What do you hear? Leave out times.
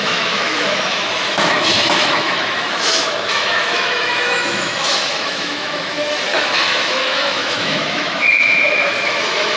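Ice hockey rink sound: spectators talking and calling out.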